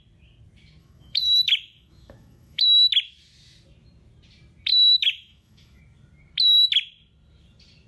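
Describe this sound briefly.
Ashy tailorbird (prenjak semi) calling.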